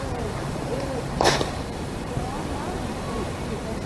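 One sharp smack of a baseball striking, about one and a half seconds in, over faint distant shouts of players.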